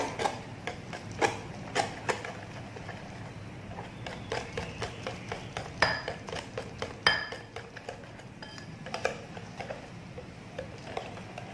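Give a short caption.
A wire whisk stirs thin batter in a glass bowl, clinking irregularly against the glass between wet swishing strokes. The batter is being beaten smooth to work out the lumps.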